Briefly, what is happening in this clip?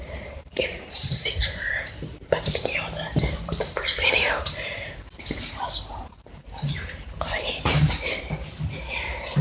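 A person whispering.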